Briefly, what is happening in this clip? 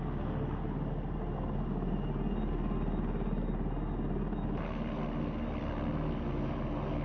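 Mountain rescue helicopter flying close by, its rotor chopping and turbine running steadily.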